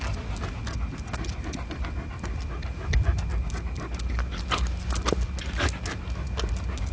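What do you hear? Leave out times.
Shetland sheepdog panting close by.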